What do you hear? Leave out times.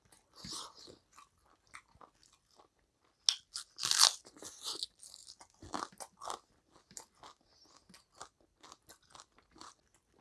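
Close-miked eating sounds: wet chewing and mouth noises as rice and mutton curry are eaten by hand.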